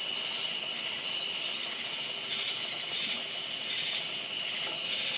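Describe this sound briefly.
Crickets chirping steadily, a high trill with a regular pulse, over a low hiss from water boiling hard in a pan on an alcohol stove.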